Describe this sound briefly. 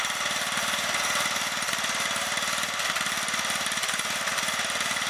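Snapper LT11 lawn tractor's small gasoline engine running steadily under load as the tractor pushes snow with a front plow blade.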